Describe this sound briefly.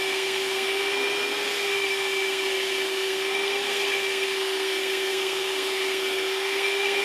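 Industrial vacuum cleaner switched on.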